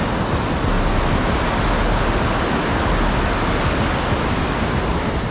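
Fast-flowing water rushing down a concrete-lined canal, a loud, steady rush of white water along the channel wall.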